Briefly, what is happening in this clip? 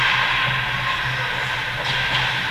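Hockey skate blades scraping and carving the ice.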